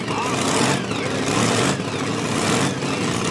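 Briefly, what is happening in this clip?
Twin supercharged engines of a modified pulling tractor at full throttle. The note climbs at launch, holds.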